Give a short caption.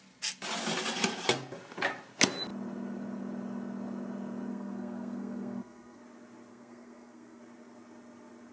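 Kitchen handling sounds: a stretch of irregular rustling and clattering as parchment paper and chicken pieces are moved around in a wire air-fryer basket with metal tongs.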